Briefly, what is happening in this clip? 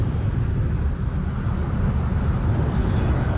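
Motor scooter riding along a multi-lane road: a steady rush of engine, tyre and wind noise, with other traffic on the road.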